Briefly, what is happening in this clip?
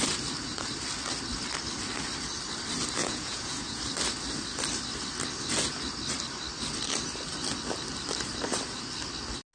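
Small weeds being pulled up by hand from dry ground.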